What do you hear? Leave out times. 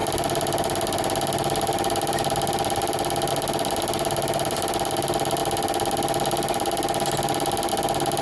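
8mm cine film projector running: a steady mechanical whir from the motor and film transport.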